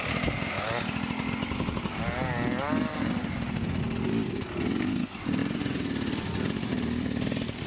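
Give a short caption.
Enduro dirt bike engines revving hard on a steep, rocky hill climb.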